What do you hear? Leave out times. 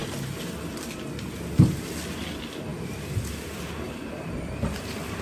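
Dyson Ball Animal upright vacuum cleaner running on carpet: a steady rush of suction with a high whine over it, and a few knocks.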